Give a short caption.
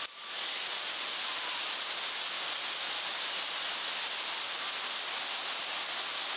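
Steady, even rush of falling water from a thin waterfall running down a rock face.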